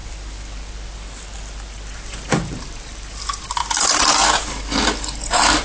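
Crisp crinkle-cut sweet potato snack sticks being bitten and chewed: a loud run of crunches about three and a half seconds in, then two more crunches near the end. A faint, fast, high ticking runs underneath from about one and a half seconds in.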